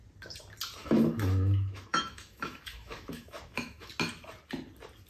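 Close-up eating sounds of two people: slurping soup from a bowl, chewing and lip smacks in a quick irregular series of small wet clicks. A short low-pitched vocal sound comes about half a second in.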